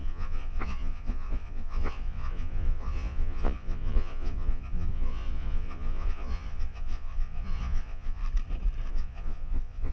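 Heavy wind buffeting and handling rumble on a marker-mounted action camera's microphone while it is carried along, with scattered sharp clicks and knocks through it.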